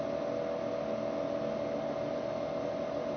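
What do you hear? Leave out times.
A steady machine hum with one strong mid-pitched tone, unchanging in pitch and level; no pop or burst.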